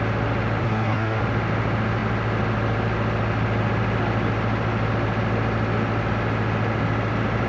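Engine of a boat travel lift running steadily under load while it hoists a motor yacht out of the water in its slings, a constant low hum.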